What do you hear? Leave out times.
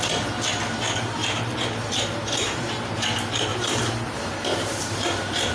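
Fabric scissors cutting through cloth around a pinned paper pattern.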